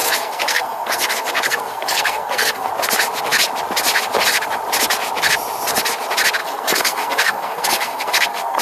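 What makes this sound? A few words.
footsteps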